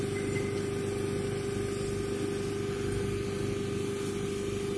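Hot air rework gun blowing steadily on a DVR circuit board to heat it: an even whir and hiss from its blower, with a steady tone and hum underneath.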